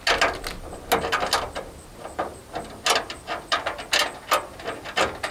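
Bolts and nuts being hand-started in the channel of an aluminum gazebo beam: an irregular run of sharp metal clicks and small scrapes, about two a second.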